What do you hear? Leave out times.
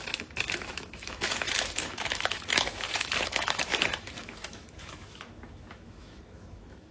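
Clear plastic bag crinkling as a handheld radio is worked out of it.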